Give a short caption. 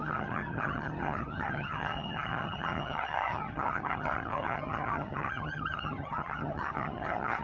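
Excited sighthounds yelping and whining without a break, many high wavering cries overlapping.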